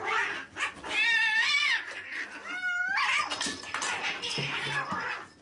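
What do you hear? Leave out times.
Two cats fighting: loud yowling and screeching.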